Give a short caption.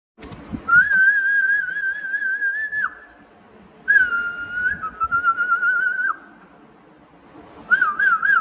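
A person whistling in short phrases.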